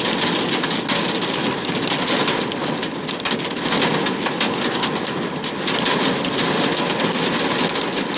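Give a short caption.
Dime-size hail mixed with rain pelting the sheet metal of a Nissan pickup, heard from inside the cab: a dense, rapid patter of sharp snaps.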